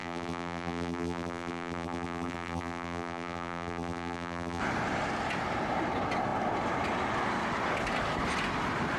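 Car driving slowly, with steady road and engine noise heard from inside the cabin.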